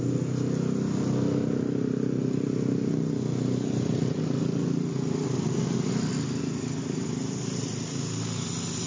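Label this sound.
engine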